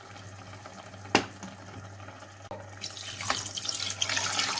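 Water poured into a pot of tomato sauce over fish-stock powder, a steady pour starting about two and a half seconds in. A single sharp knock about a second in.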